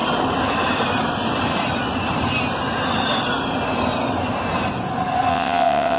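Double-stack intermodal freight train rolling past at close range, with the loud, steady noise of steel wheels on the rails. Near the end a whine slides slightly down in pitch as a mid-train diesel locomotive goes by.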